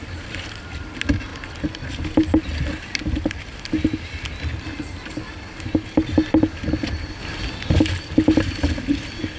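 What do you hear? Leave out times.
Choppy sea waves slapping and splashing against a kayak's hull, with sharp irregular knocks and thumps coming in clusters.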